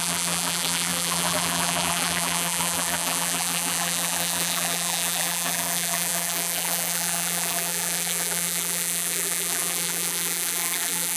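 Turbocharged International Harvester tractor's diesel engine running hard under full load as it drags a weight-transfer sled. The steady engine note breaks up and drops in the last few seconds as the pull comes to an end.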